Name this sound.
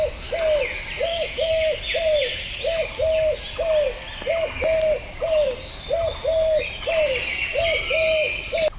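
bird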